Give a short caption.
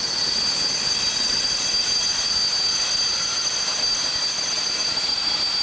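Container freight train's wagons rolling past, a steady noise of wheels on rail with high, steady wheel squeal ringing over it.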